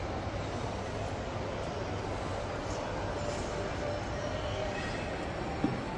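Steady low rumble of indoor shopping-mall background noise, with a single short knock just before the end.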